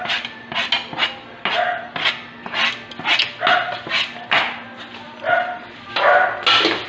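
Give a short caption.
Knife chopping air-fried chicken on a cutting board: a series of sharp, irregular knocks. A dog barks over and over through the chopping.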